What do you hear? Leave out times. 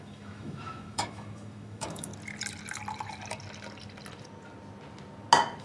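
Milk poured from a small stainless steel saucepan into a glass tumbler, the stream's pitch shifting as the glass fills.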